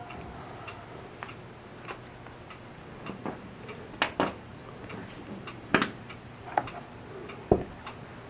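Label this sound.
clock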